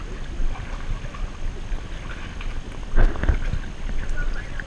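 Pool water sloshing and lapping against a waterproof action camera held at the surface, with one sharp thump a little over three seconds in.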